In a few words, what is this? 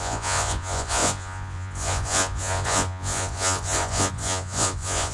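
handsaw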